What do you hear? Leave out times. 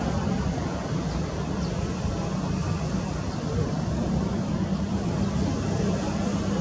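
Airbus A320-214's twin CFM56 turbofan engines running at low taxi thrust as the airliner rolls onto the runway: a steady low drone.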